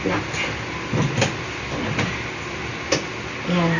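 Wheel lock on the swivel caster of a rolling makeup trolley case being worked by hand: a few short, sharp clicks, the sharpest about three seconds in.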